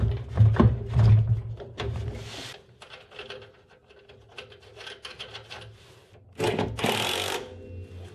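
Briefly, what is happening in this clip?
Irregular knocks, scrapes and clicks of hands and a small tool working on a wooden table saw stand and the metal base of the saw sitting on it, as the saw is fitted and fastened in place.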